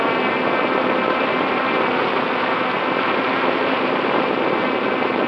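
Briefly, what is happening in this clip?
Radio-controlled drone's motors and propellers buzzing, heard from its onboard camera, the pitch of the whine rising and falling as the throttle changes.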